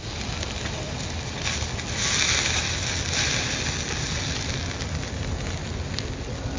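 Wood fire crackling in a Bushbox folding box stove, with a burger patty sizzling on the grill grate on top. It gets louder between about one and a half and three seconds in, with occasional sharp crackles.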